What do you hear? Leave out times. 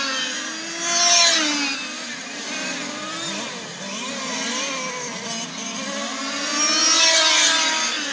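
Several radio-controlled touring cars with small two-stroke engines racing together, their engines rising and falling in pitch as they accelerate, lift off and rev again.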